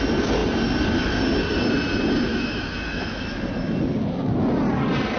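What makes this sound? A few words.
aircraft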